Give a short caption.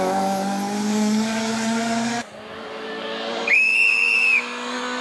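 Citroën C2 R2 rally car's engine revving hard at full stage pace, its pitch climbing and dropping again and again through gear changes and braking.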